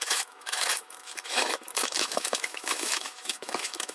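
Box cutter slicing through packing tape on a cardboard box and the cardboard flaps being pulled open: faint scattered scrapes, clicks and rustles.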